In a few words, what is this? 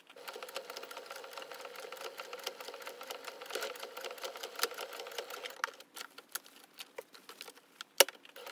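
sewing machine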